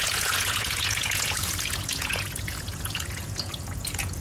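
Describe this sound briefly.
Fish in a bucket pond splashing and thrashing at the water surface in three bouts, each opening with a quick patter of small taps: a feeding frenzy as feed is thrown in.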